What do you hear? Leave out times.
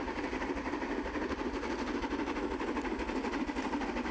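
Steam locomotive hauling a train of coaches approaching along the line, its running and exhaust sound growing steadily louder as it nears.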